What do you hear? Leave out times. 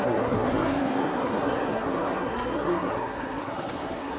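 Four-engine jet airliner climbing out after takeoff, its jet engine noise a steady broad rumble that slowly fades as it draws away.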